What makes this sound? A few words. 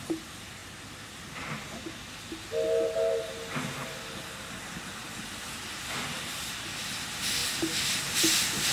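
steam locomotive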